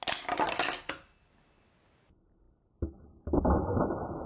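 Mousetrap-triggered prank coin bank springing apart: the trap's snap and the wooden walls clattering onto the table in a quick cluster of sharp clacks, just after the start. About three seconds in comes a duller, muffled run of knocks and rattling as the bank's wooden walls fly apart again.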